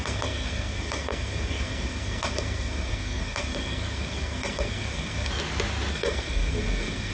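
Handheld plastic RC transmitter being handled and turned over, giving about ten sharp plastic clicks at irregular intervals, some in quick pairs, over a faint low hum.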